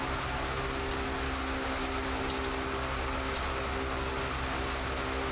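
Electric fans running steadily, with a low hum and a couple of faint light ticks partway through.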